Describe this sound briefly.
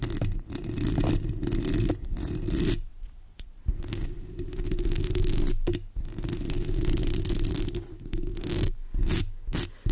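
Long acrylic fingernails scratching and tapping directly on a bare microphone's metal mesh grille, very close to the capsule: rapid scritchy strokes and clicks over a low rumble, with a couple of brief pauses.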